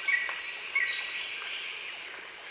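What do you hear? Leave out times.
Tropical rainforest ambience fading in.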